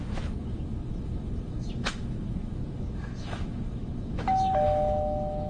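Two-note doorbell chime about three-quarters of the way in: a higher ding followed by a lower dong, both notes ringing on. A few soft clicks come before it.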